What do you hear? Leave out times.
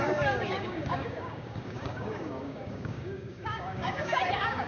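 Several people talking over one another: overlapping conversational chatter in a gym.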